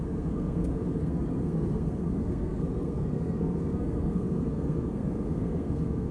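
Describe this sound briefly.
Steady cabin noise of a jet airliner in cruise, heard from inside the cabin: an even, deep rumble of engines and airflow with a faint steady hum above it.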